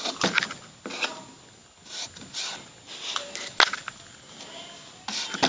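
Hands handling a plastic slime tub and rubbing and tapping on a tabletop: scattered soft rubs and small clicks with short gaps, and one sharp click about two-thirds of the way through.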